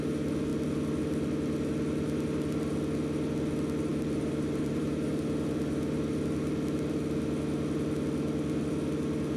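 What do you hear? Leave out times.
Diesel engine of farm machinery idling steadily: a constant drone that holds one speed throughout.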